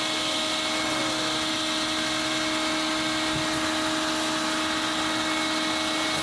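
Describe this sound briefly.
Electric air blower inflating a water walking ball through a hose, running at a steady whine with a rushing hiss of air.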